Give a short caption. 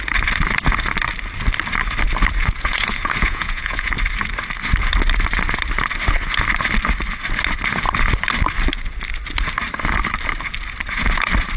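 Mountain bike descending a rough downhill trail, heard from a camera mounted on the rider or bike: a continuous clatter of rattles and knocks from the bike over roots and dirt.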